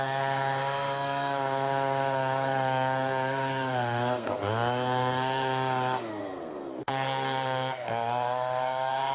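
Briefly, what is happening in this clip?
Stihl 070 two-stroke chainsaw running at high revs while ripping a merbau log lengthwise into planks.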